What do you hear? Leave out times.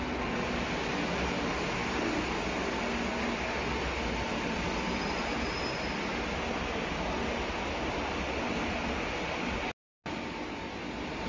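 Madrid Metro Serie 2000 electric train running in an underground station.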